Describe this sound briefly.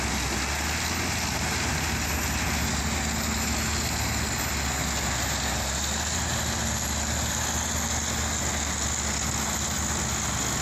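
Eschlböck Biber 84 wood chipper running steadily under load, chipping logs fed by its crane: a constant engine drone with the rushing hiss of wood chips blown out through the discharge spout.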